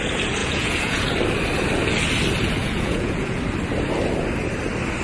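Ocean surf breaking and washing up a sandy beach in a steady rush, with wind buffeting the microphone.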